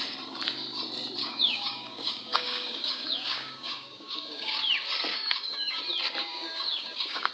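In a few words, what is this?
bird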